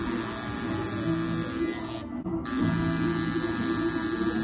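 Electric tattoo machine buzzing steadily as its needle works ink into the skin; it cuts out for about half a second a little after two seconds in, then starts buzzing again.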